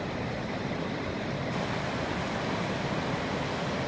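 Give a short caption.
River water rushing steadily, an even hiss of flowing water with no breaks.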